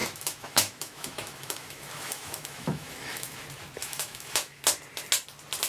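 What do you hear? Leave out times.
Wood fire crackling and popping.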